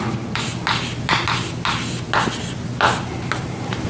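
Chalk writing on a chalkboard: a series of short, sharp taps and scrapes, about eight strokes as a word is written, fairly faint.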